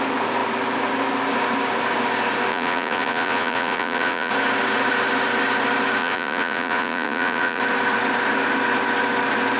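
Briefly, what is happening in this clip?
Metal lathe running under power with a steady gear whine, and a hiss of cutting as a parting tool is fed into the stock to cut off a washer.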